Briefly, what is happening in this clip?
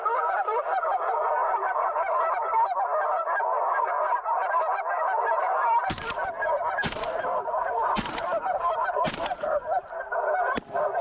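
A flock of geese honking continuously.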